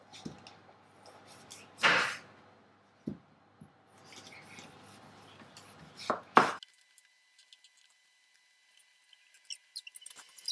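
Chef's knife cutting through a whole pumpkin on a cutting board: scraping cuts and knocks as the blade breaks through and hits the board, loudest about two seconds in and again just past six seconds. A run of light clinks near the end.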